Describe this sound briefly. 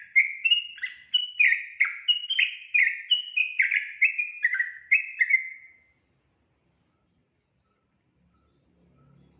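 Yellow-vented bulbul (trucukan) chattering in long runs of rapid, repeated, bubbly notes.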